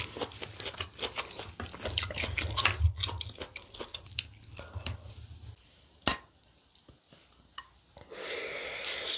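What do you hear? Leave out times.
Close-miked eating sounds: chewing and lip smacking of saury kimchi stew and rice.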